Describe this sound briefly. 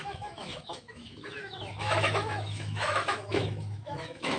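Chickens clucking on and off.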